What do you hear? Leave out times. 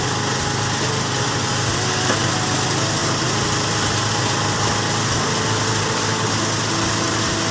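A small engine droning steadily, heard from aboard the vehicle as it drives through heavy rain, under a constant hiss of rain and wet road.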